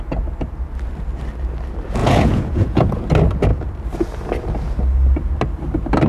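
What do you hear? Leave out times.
Screwdriver working a screw in the plastic dashboard trim of a Mitsubishi 3000GT: scattered clicks, scrapes and knocks of the metal tool against screw and plastic.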